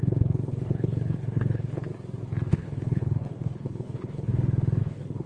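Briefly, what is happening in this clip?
Motorcycle engine running as the bike rides slowly across a rough dirt lot.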